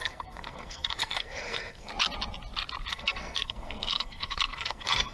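Scattered light clicks, taps and rustles of fishing gear being handled and rummaged through, with a few sharper clicks about two and five seconds in.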